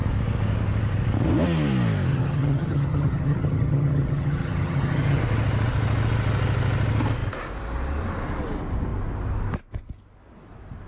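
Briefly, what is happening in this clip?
Motorcycle engine running on the road with wind rushing over the microphone.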